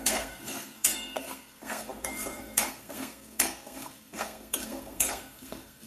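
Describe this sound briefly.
A metal spatula scraping and knocking repeatedly against a metal kadai as coconut pieces and curry leaves are stirred while they roast in oil, with a light sizzle of the frying underneath.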